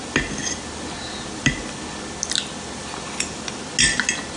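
Soft mouth sounds of someone chewing cake, with a few scattered clicks. The loudest click comes about four seconds in, as a metal fork meets the ceramic plate.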